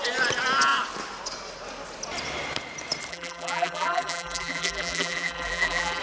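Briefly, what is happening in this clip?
A football being kicked and bouncing on a hard court surface, sharp thuds at irregular intervals, amid players' shouts.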